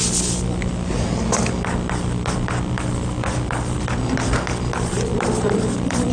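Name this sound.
tapping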